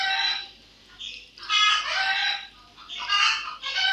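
Chickens clucking nearby: about five short, high-pitched calls, roughly one a second.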